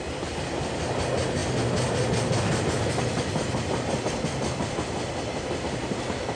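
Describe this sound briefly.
Freight train of tank wagons hauled by an EF65 electric locomotive crossing a steel truss railway bridge: a steady rush of wheels on rail with rapid clickety-clack as the wheels pass over the rail joints, rising as the locomotive comes close.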